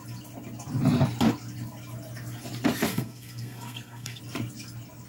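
A few short clicks and taps of small objects being handled on a desk, loudest about a second in and again around three seconds, over a steady low hum.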